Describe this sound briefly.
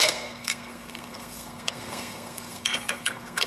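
Metal hand tools clicking and clinking against the camshaft pulley and its central adjuster valve bolt while the valve is being loosened. The clicks are sharp and scattered.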